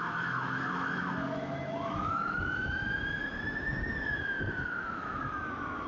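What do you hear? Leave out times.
Fire engine sirens on an emergency run.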